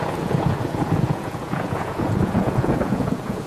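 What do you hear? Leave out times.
Heavy rain pouring down with rumbles of thunder.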